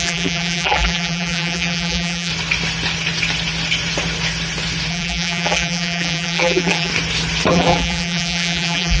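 Chopped chilli and aromatics sizzling softly in oil in a wok, with a steady low hum underneath. A metal spatula scrapes and taps against the wok now and then, the loudest strokes near the end.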